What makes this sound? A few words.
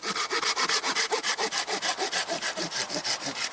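hand saw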